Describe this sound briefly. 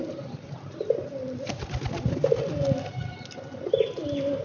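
Flock of pigeons cooing faintly.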